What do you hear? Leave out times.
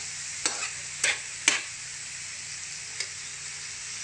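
Diced tomato, onion and garlic sizzling in olive oil in a frying pan, stirred with a metal slotted spatula that clicks and scrapes against the pan.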